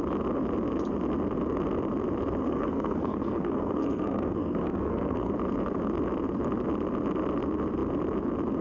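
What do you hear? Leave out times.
Steady rush of wind buffeting the microphone of a camera on a road bicycle riding at race speed, with no pitch or rhythm to it.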